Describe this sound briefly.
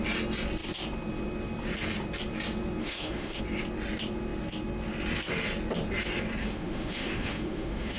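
Scissors snipping, many short sharp metallic snips at an uneven pace, sometimes two or three in quick succession, over a faint steady low hum.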